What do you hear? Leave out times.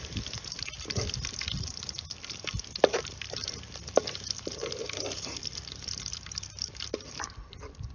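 Hot cooking oil crackling and dripping around freshly deep-fried crickets, with scattered small clicks.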